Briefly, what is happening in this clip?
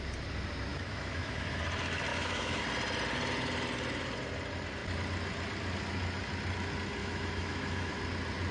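Common-rail diesel car engine idling steadily, with a low, even hum.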